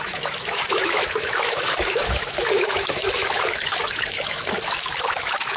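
Pool water splashing and trickling around a corgi in a life jacket as it moves in the water: a steady run of small splashes with no pause.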